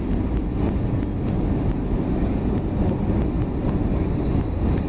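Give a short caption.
Cabin noise inside an Airbus A319 descending on approach: a steady low rumble of the engines and rushing air, heard from a window seat beside the engine, with a faint high whine over it.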